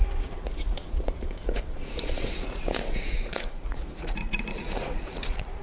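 Close-miked chewing of a mouthful of pastry: wet mouth clicks and smacks, with a few sharper clicks about two and a half seconds in.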